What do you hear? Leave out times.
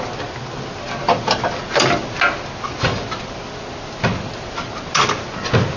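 Plastic wiring-harness connectors being unplugged from a snack vending machine's control board: irregular sharp clicks and light rattles of plastic plugs and cable, a dozen or so spread throughout.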